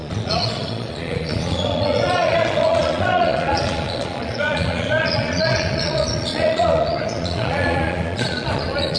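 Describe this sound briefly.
Basketball game play in a gymnasium: a ball bouncing on the hardwood floor in repeated short thuds, under indistinct shouts and chatter from players and onlookers, echoing in the large hall.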